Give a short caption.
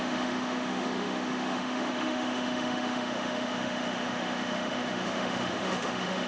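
6V53 Detroit Diesel two-stroke V6 pulling a 1972 Dodge AT4-760 prime mover along the road, heard from inside the cab along with road noise. The engine note holds steady, shifting slightly in pitch a few times.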